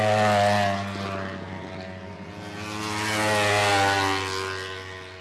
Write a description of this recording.
British Motorcycle Grand Prix 2006 ... MotoGP warm up ... one point stereo mic to mini-disk ...